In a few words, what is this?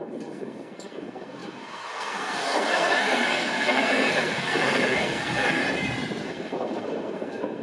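train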